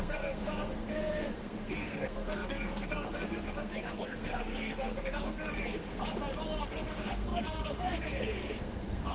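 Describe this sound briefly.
Public bus running along the road, heard from the front seat: a steady engine and road rumble.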